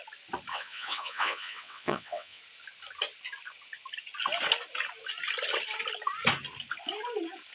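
Water poured from a steel mug over a baby monkey held above a plastic basin, splashing and dripping into the basin in uneven bursts.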